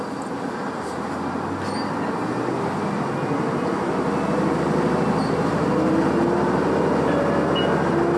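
Diesel railcar pulling away from a station, heard from inside the carriage. The engine's drone deepens and grows steadily louder, its pitch rising as the train gathers speed.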